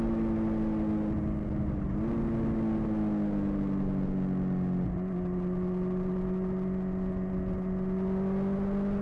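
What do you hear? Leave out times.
Suzuki GSX-R1000 inline-four sportbike engine running under way at cruising speed. Its note climbs slowly and drops in steps at several gear changes.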